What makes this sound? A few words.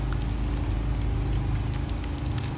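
plastic wrapper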